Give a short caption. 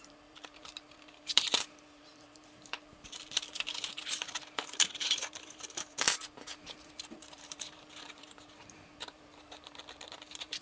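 Small screws being driven through metal drive brackets into a 2.5-inch SSD with a precision screwdriver: irregular light clicks and metallic clinks of the screwdriver, screws and brackets, with handling of the parts.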